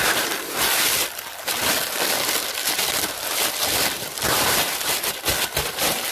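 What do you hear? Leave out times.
Thin plastic carrier bag crinkling and rustling in irregular bursts as it is handled with gloved hands.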